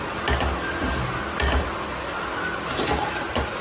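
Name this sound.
spatula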